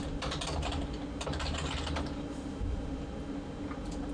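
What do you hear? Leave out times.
Typing on a computer keyboard.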